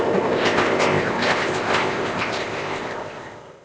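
Garage door rolling along its metal tracks: a rattling clatter of rollers that fades out near the end.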